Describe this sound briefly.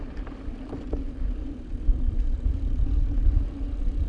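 Riding noise of a hardtail mountain bike.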